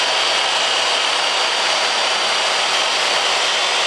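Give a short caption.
Triton TA235CSL circular saw running and cutting through wood, a steady motor whine over the sawing noise.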